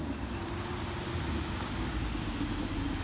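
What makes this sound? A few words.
car engine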